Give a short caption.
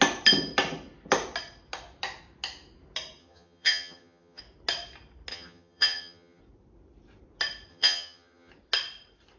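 A metal utensil clinking against a glass bowl while mashed potato is mixed and pressed.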